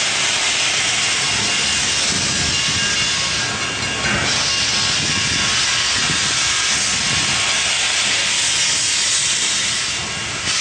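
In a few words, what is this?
steam locomotive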